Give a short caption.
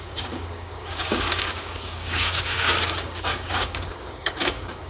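Metal feeding tongs clicking and the rustle and crunch of monitor lizards snatching and chewing thawed mice.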